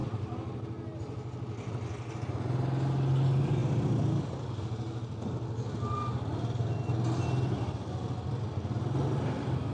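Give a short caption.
Small Kawasaki motorcycle engine running steadily while riding at low speed, heard from the rider's seat.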